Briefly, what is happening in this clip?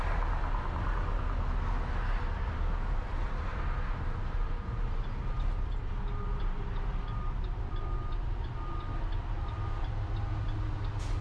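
MaxxForce DT inline-six diesel of an IC CE school bus running steadily at highway cruise, heard from the driver's seat over road noise.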